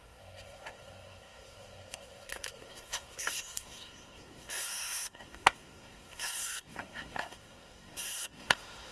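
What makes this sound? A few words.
power drill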